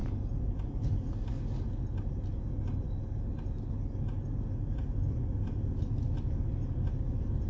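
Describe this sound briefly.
Steady low rumble of a car idling at a standstill, heard from inside the cabin.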